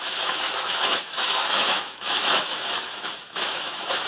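Clear plastic wrapping crinkling and crackling as it is pulled off a nonstick pan, with brief lulls about two seconds in and again about three and a half seconds in.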